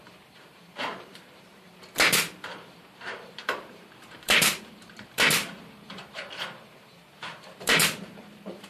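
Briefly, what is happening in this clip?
Pneumatic staple gun firing staples into a wooden frame to fix chicken wire.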